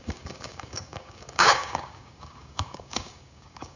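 Zipper of a small plastic handbag being pulled open in one quick rasp about one and a half seconds in, among light taps and clicks from handling the bag.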